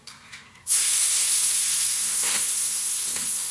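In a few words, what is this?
tyre valve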